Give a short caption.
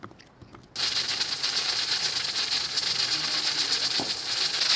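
Fresh green beans being snapped and trimmed by hand: many sharp crisp clicks.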